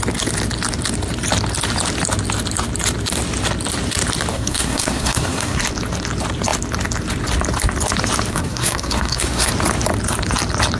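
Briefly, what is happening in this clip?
Holland Lop rabbit chewing a cabbage leaf: fast, crisp crunching in bouts.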